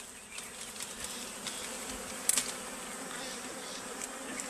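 A mass of wild honeybees buzzing around their exposed comb, a steady low hum, with one sharp click about two and a half seconds in.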